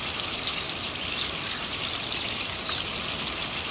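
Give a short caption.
Water splashing and trickling steadily down a copper rain chain.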